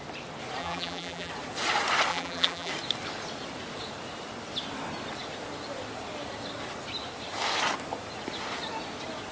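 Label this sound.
birds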